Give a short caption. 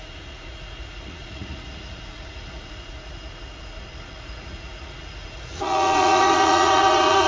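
BNSF coal train led by EMD SD70MAC diesel-electric locomotives approaching with a low rumble.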